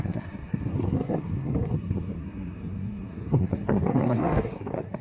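Suzuki Jimny off-road vehicle's engine running under load over dirt, rising in pitch about two and a half seconds in and loudest about three and a half seconds in as it revs up the bank.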